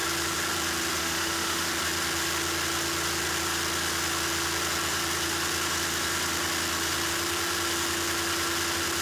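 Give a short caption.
Rolls-Royce Merlin V-12 of the P-51 Mustang air racer heard from inside the cockpit: a loud, steady drone with one strong hum, running at an even power setting.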